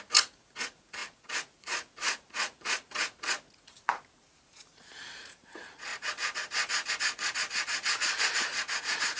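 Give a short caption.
Sandpaper being rubbed by hand over a hardened filler wing fillet on a balsa model airplane, feathering its edge.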